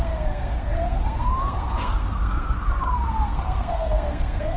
Prague, Rohanské nábřeží - rush hour city hum
city hum and sirens heard from within a bamboo bush near the river.
(SD702, DPA4060)